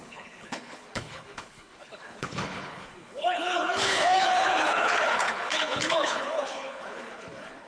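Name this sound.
football players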